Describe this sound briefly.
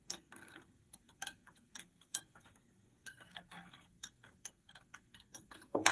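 A strong magnet falling slowly down an aluminium tube, held back by the eddy currents induced in the tube, ticking irregularly against the tube wall as it goes.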